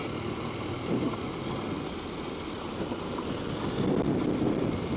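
Husqvarna Norden 901's parallel-twin engine running steadily while riding a gravel track, growing a little louder in the last second or so.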